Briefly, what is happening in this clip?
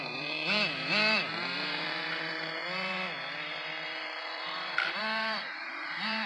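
Small two-stroke nitro engines of radio-controlled cars: one revs in short blips, rising and falling, over a steady idling tone.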